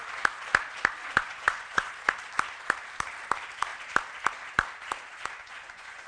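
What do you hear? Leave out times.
Audience applauding.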